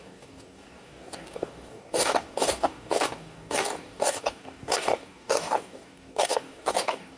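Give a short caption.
Serrated knife dicing a white onion on a cutting board.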